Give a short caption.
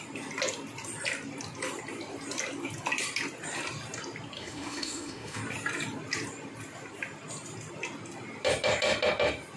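Duck pieces being mixed by hand into thin coconut milk in an aluminium pot: soft wet sloshing with scattered light clicks.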